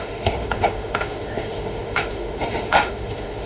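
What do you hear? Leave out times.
Bangles and a hand knocking against a plastic mixing bowl as soft dough is pressed together: a scatter of short sharp clicks.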